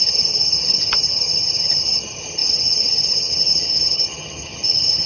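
A steady, high-pitched trilling chorus of night insects, broken by brief pauses about two seconds in and again near four and a half seconds.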